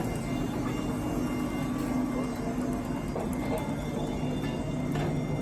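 Steady machinery hum with a constant low drone and a thin high whine, under a few faint metallic clicks as hand snips cut and notch a galvanised steel door-frame profile.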